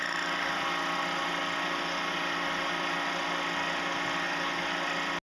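Small metal lathe running steadily under power, its motor giving a constant whine while it turns a plastic bearing part for a light skim cut to knock off high spots. The sound stops abruptly about five and a half seconds in.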